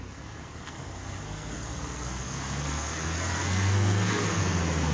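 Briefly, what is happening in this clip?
Road traffic.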